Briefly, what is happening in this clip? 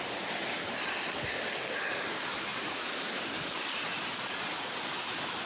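Steady rush of water from a waterfall cascading over rock.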